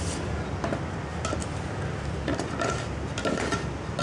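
Scattered light taps and clicks, about half a dozen, of hands handling a tin of polyurethane and a tool at its lid.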